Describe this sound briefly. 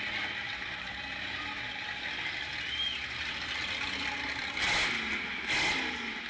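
Car engines revving hard, rising and falling through long high-rev stretches.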